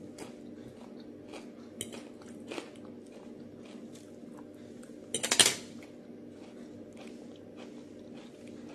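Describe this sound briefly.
Crisp puffed rice cake topped with avocado being bitten and chewed.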